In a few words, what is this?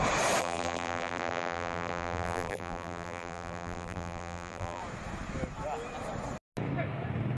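explosion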